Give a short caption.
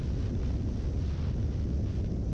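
Heavy wind rumble on the microphone of a KTM Duke 250 single-cylinder motorcycle held flat out at about 135–137 km/h in sixth gear.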